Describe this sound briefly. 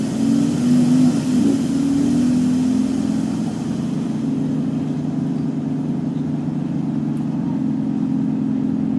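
Interior drone of a Wright Volvo Urban Eclipse bus (Volvo B7RLE) on the move.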